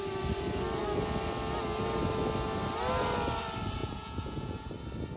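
DJI Spark mini drone's four propellers whining in flight, a steady high hum whose pitch wavers up and down a couple of times as it manoeuvres, over a rough, gusty rumble.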